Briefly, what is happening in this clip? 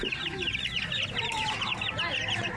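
Chickens calling nearby.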